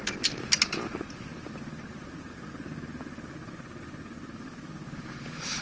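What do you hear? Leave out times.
Handling noise of fishing tackle as a fish is unhooked and the rod is worked: scattered sharp clicks and knocks over a steady low background rumble.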